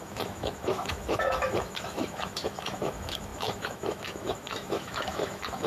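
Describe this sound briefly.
Close-miked eating sounds: wet chewing and lip smacking, a dense run of short irregular clicks, as curry-soaked luchi and cucumber are eaten by hand.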